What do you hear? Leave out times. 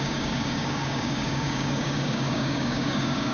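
Cockpit noise of a CF-5D jet climbing out after takeoff: its twin J85 turbojets and the airflow over the canopy make a loud, steady noise with a low drone underneath.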